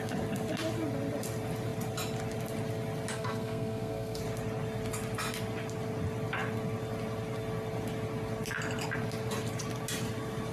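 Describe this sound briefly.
Shrimp sizzling in oil on a teppanyaki steel griddle, with scattered clicks and scrapes of a metal spatula on the plate.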